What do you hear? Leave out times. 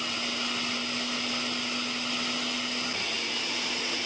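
Countertop blender motor switching on and running steadily at full speed, with a high whine over a low hum, as it blends watermelon, cucumber and ginger chunks with water into juice.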